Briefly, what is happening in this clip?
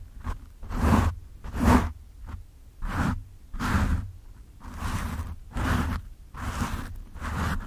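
Fingertips scratching a foam microphone windscreen right on the mic, a rough close-up scratching.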